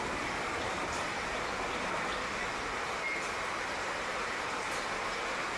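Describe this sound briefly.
Steady light rain falling, an even hiss with a few sharp ticks of drops scattered through it.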